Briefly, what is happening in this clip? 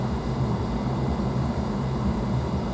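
Steady low hum with a constant hiss, unchanging throughout.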